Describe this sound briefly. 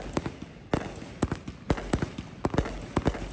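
Blazing Fire consumer firework cake firing aerial shells.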